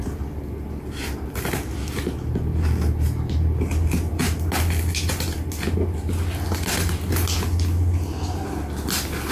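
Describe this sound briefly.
Scissors snipping through packing tape on a cardboard box.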